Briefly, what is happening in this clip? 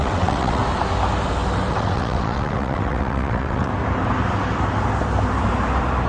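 Steady road traffic noise: cars running on the roadway beside the walkway, with a constant low hum underneath.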